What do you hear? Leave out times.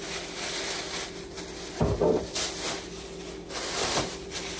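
Kitchen handling sounds: scattered sharp knocks and clacks of things being set down and doors or packaging handled.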